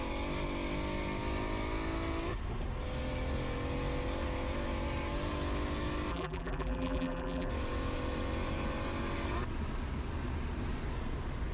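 Heavily tuned big-turbo BMW 335i straight-six at full-throttle acceleration, heard from inside the cabin. The engine note climbs through each gear, broken by three quick upshifts about two and a half, six and a half and nine and a half seconds in.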